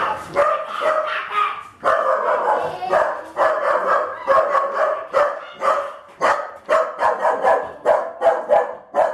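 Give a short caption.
A dog barking over and over in quick succession.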